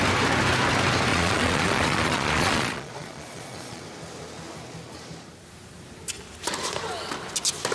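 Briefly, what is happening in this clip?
A tennis rally.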